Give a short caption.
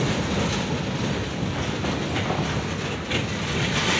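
Freight cars of a CSX mixed freight train rolling past close by: steel wheels running over the rails in a steady, loud rolling noise, with a few brief stretches of higher-pitched wheel noise.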